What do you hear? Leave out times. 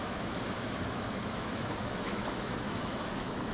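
Steady rush of river water flowing over a shallow, rocky riffle.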